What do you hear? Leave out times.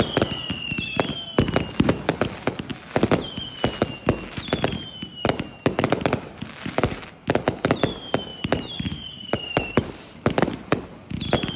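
A multi-shot consumer firework cake firing in rapid succession: sharp launch thumps and crackling bursts, over and over, with repeated whistles that fall in pitch.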